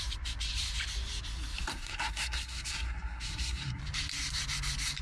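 Cleaner-activator towelette rubbed against rear window glass: a run of irregular scuffing strokes over a steady low rumble.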